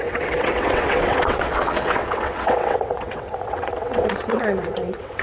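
Electric one-wheel board rolling over a gravel trail: irregular crunching from the tyre on the gravel, with a faint steady hum.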